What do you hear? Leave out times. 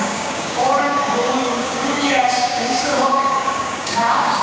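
Electric 1/10-scale radio-control racing cars running laps on an indoor carpet track, their motors whining and gliding in pitch as they accelerate, brake and pass, with an indistinct voice echoing in the hall.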